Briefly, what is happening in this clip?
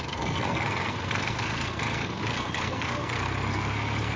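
Tractor engine running steadily as the tractor is driven along a dirt track, its pitch drifting slightly up and down.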